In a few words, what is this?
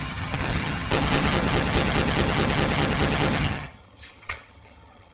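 gunfire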